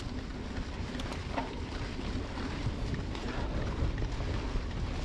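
Mountain bike rolling along a leaf-covered forest trail: steady wind rumble on the action camera's microphone, with tyre noise over leaves and roots and a few light clicks and rattles from the bike.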